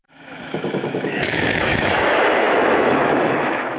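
A salvo of rockets launching from truck-mounted BM-21 Grad-type multiple rocket launchers: a dense, continuous roar with crackling that swells over the first second and a half.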